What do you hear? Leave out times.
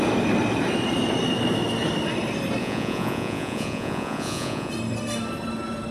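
New York City subway R160 train pulling into an underground station along the platform: a loud, steady rumble of wheels on rail that eases off as the train slows almost to a stop.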